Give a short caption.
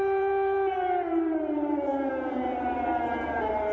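Air-raid siren wailing.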